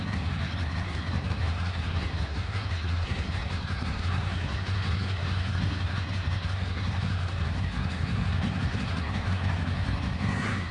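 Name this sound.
motorcycle engine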